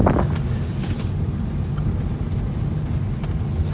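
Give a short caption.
Car driving, heard from inside the cabin.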